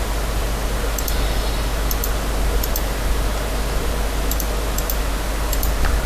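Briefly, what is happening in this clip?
About seven faint, sharp clicks at irregular intervals from someone working a computer's controls while stepping through a list on screen, over a steady low hum.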